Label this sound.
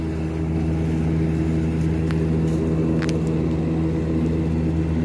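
motor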